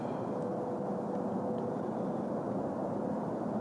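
Steady low background rumble with a faint steady hum and no distinct events, like distant traffic or wind.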